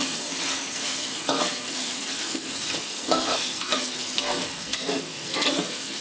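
Chicken pieces and shallots sizzling in hot oil in a wok, with a metal spatula scraping and turning them in repeated strokes.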